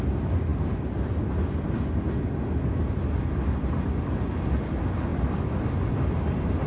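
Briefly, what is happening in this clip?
Providence and Worcester stone train's loaded freight cars rolling past on the rails, a steady low noise with some clickety-clack that holds unchanged throughout.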